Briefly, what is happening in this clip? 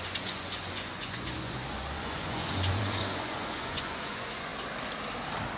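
Steady motor-vehicle noise.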